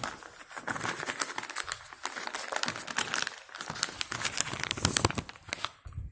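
Black plastic mailing bag crinkling and crackling irregularly as it is handled.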